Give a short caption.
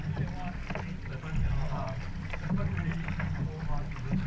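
Canoe paddle strokes splashing close by, with water slapping against the boat hull, over a steady low rumble of wind on the microphone.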